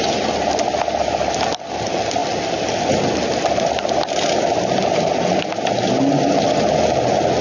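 Heavy tractor truck hauling a subway car on a low trailer along a rain-wet road: a steady low rumble of engine and tyres with the hiss of wet tarmac, and a few sharp clicks.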